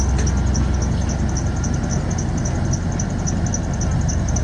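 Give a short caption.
Engine of a 1998 Saleen XP8 SUV running at idle and low speed as it is driven down off a car trailer.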